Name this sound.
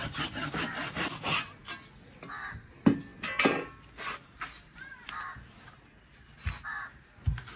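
hand saw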